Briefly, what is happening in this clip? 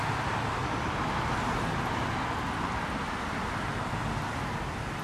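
City road traffic noise.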